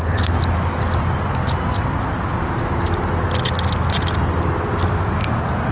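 Juvenile red-tailed hawk plucking and tearing at an American coot carcass: scattered short snaps and rips, the two sharpest close together about half a second in, over a steady low rumble.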